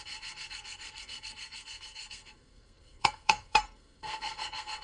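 Valve being hand-lapped into its seat in a Subaru EJ251 cylinder head: the lapping stick is spun back and forth between the palms, and the valve face grinds against the seat through lapping compound in a fast, rhythmic, gritty rub. About three seconds in, the rubbing stops for three quick sharp taps of the valve on its seat, which pull the compound back onto the seat and margin, then the rubbing resumes.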